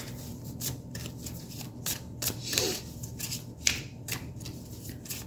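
A deck of oracle cards being shuffled and handled by hand: a string of soft, irregular card flicks and rustles.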